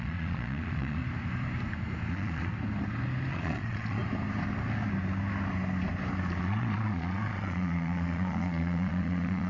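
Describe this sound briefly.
4x4 SUV engine working under load as it climbs a steep, rocky off-road track, its pitch rising and falling with the throttle.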